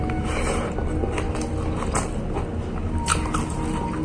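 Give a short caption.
Close-up eating sounds: wet chewing and lip smacking of rice and curry, with scattered sharp clicks of fingers mixing food on a steel plate.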